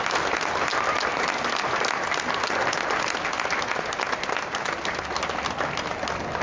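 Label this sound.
audience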